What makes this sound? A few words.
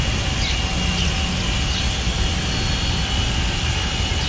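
ambient rumble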